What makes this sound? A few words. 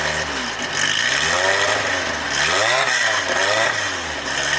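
car exhaust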